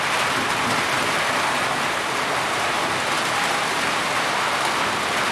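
Steady rain falling.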